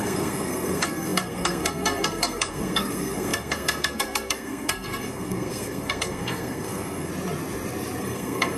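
A metal spatula taps and scrapes against a large flat iron tawa, chopping and tossing onions, tomatoes and chillies for egg bhurji. The taps come in quick runs of about four or five a second for the first half, then a few more near the middle and at the end, over a steady background noise.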